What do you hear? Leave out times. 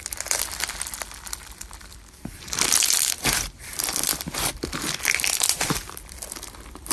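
Hands squeezing and stretching crunchy bead-filled slime, giving irregular bursts of crackling and popping as the clear beads are pressed together.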